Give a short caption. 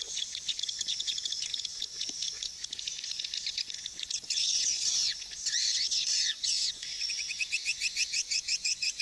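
Recorded swiftlet calls: a dense, continuous, high-pitched twittering of rapid chirps. This is the lure call played in swiftlet houses to draw the birds in to roost and nest.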